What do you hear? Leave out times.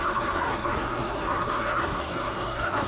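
Drill press spinning a sanding drum while a briar pipe bowl is pressed against it: a steady motor hum under the rasp of wood being sanded, which swells and eases as the pipe is worked against the drum.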